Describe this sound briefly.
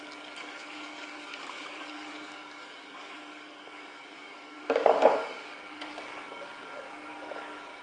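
Steady motor hum of a slow juicer running while freshly pressed juice is poured from its jug through a sieve, the liquid trickling.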